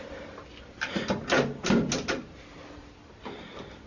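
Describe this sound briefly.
Metal clicks and rattles of a key and key ring being worked into a tractor's ignition switch.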